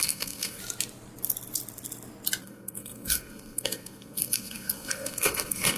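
Fingernails picking and scratching at the cellophane shrink-wrap and tape on a boxed laserdisc set: scattered small crinkles and clicks, irregular, with a couple of sharper clicks near the end.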